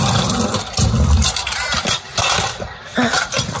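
Stunt scooter wheels rolling over rough, bumpy asphalt, a low rumble broken by sharp clacks and knocks, the loudest about two seconds in.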